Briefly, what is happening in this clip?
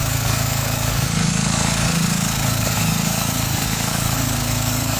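Pressure washer running under load, a steady motor-and-pump drone under the constant hiss of its sand-laden water jet blasting rusty steel.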